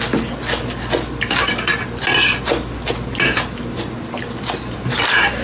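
Metal spoon clinking and scraping against a ceramic plate as food is scooped: a handful of separate clinks, with one sharper knock in the middle and a longer scrape near the end.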